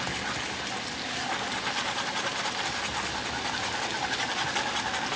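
Metal whisk beating flour into a thick simmering sauce in a saucepan: a steady, fast scraping and clicking of the wires against the pan.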